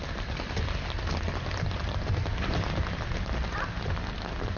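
Rain falling on an umbrella held just above the microphone: a steady hiss with a dense run of sharp drop taps.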